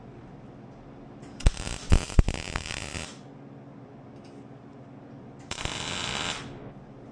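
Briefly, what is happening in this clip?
Arc welder laying a series of tack welds.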